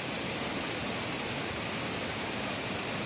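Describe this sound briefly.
A waterfall's white water pouring and cascading down a rock slope close by, a steady, loud rush.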